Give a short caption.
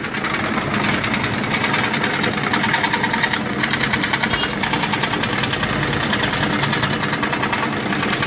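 Scroll saw running steadily, its blade stroking rapidly up and down as it cuts a round hole in a stiff board.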